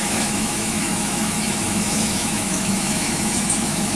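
Steady hiss of ridge gourd cooking in a clay pot over a lit gas burner, with a faint low hum underneath.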